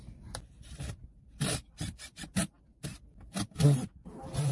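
A run of short scraping and rubbing strokes as a sheet-metal panel is pressed and shifted against a van's bodywork.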